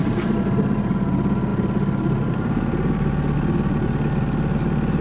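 Small boat's engine running steadily at a low, even speed.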